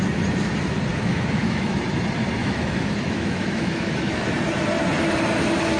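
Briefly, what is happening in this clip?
Freight train wagons rolling past at speed: a steady, loud rumble of wheels on rail.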